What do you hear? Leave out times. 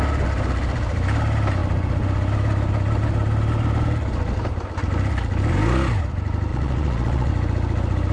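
Honda CD125T Benly's small four-stroke parallel-twin engine running under way on a rough dirt track, its note rising and falling with the throttle.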